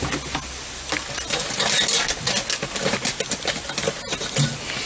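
Hands handling a QUICK 706W+ soldering station while reaching for its rear switch: an irregular string of clicks and knocks on the casing, with the loudest, sharp click near the end.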